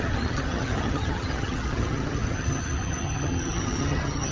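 Street traffic noise dominated by the deep, steady rumble of a city bus running close by. A faint high whine comes in about halfway through.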